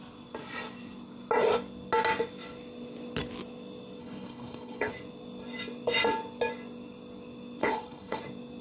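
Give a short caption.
A serving utensil knocking and scraping against a frying pan and a ceramic plate as cooked green beans are dished out: scattered clinks with a short ring.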